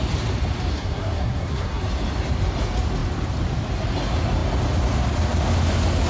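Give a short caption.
Freight train of autorack cars rolling past at close range: a steady rumble of steel wheels on the rails.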